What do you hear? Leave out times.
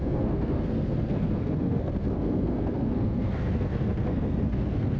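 Steady wind rush over the microphone of a motorcycle moving at highway speed, with a low rumble of the bike and road underneath.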